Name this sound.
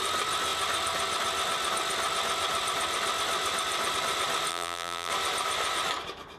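starter motor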